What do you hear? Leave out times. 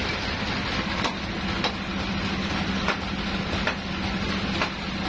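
Band sawmill's motor running steadily with a constant hum, while a large log is shoved into place on the carriage.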